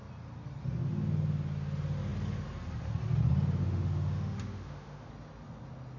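A motor vehicle's engine running close by, swelling twice in a low, pitched rumble over about four seconds before dropping back to the street background.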